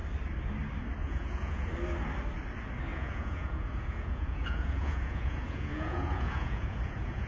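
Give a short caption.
Indistinct voices of a gathering of people talking quietly, over a steady low rumble.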